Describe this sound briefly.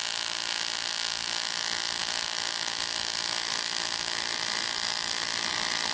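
AC TIG welding arc on aluminium, a steady buzz.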